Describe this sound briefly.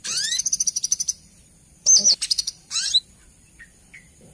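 Female brown-throated sunbird calls, used as a lure to draw in males.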